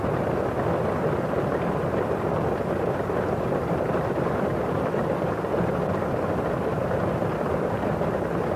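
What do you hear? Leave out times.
Heavy rain heard from inside a room: a steady, muffled hiss with little high end.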